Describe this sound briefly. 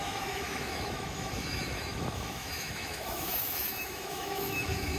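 A train passing.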